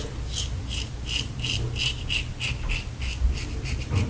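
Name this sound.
safety razor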